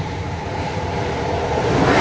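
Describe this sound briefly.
Electric passenger train passing over a level crossing at speed.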